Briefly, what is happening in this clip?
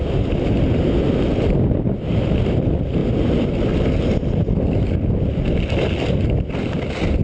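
Wind rumbling on a point-of-view camera's microphone during a fast downhill ski run, with skis hissing and scraping over the snow in passing surges as the skier turns.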